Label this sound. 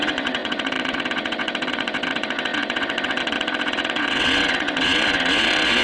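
model engine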